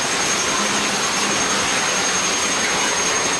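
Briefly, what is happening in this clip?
Double-stack intermodal container train's well cars rolling past close by: a steady, loud roar of steel wheels on rail.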